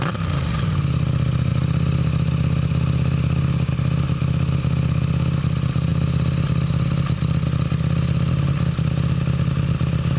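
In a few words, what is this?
motorcycle exhaust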